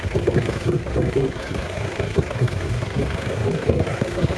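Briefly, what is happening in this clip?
Toyota Land Cruiser pickup's engine running low and steady as the truck crawls slowly along a steep side-slope.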